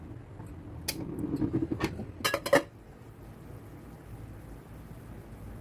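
A few sharp metallic clinks and clanks of an aluminium cooking pot on a gas stove, bunched between about one and two and a half seconds in. Under and after them, chicken soup bubbles steadily in the pot, coming up to the boil.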